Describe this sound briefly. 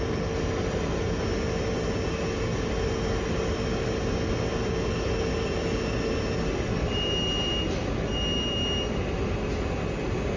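Cotton candy vending machine running while it spins floss onto a stick: a steady motor hum and whine over a rumbling background.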